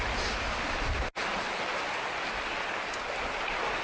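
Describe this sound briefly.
Steady hiss of rain and running water.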